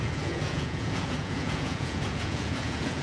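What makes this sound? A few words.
freight train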